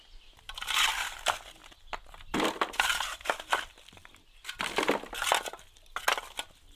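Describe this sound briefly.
A busy run of sharp clicks, knocks and snaps.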